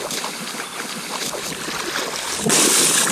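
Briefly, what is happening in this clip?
Water splashing and churning as young ducks land on a pond, a dense rushing spray noise.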